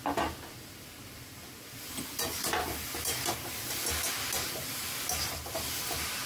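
Chopped cabbage with carrot and capsicum sizzling in oil in a metal kadai as a metal spatula stirs it, with many sharp clinks and scrapes of the spatula against the pan. There is a single knock about half a second in, and the sizzle grows from about two seconds in.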